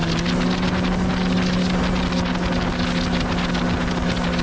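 Mercury Racing 300 outboard running steadily at speed, its hum holding an even pitch, over the rush of hull spray and wind on the microphone.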